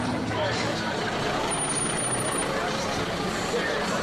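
Road vehicles crawling past at low speed, their engines running steadily, with people talking close by.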